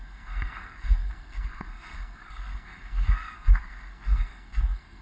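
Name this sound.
footsteps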